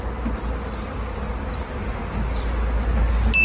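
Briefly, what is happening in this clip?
A honey bee swarm buzzing steadily over a low rumble.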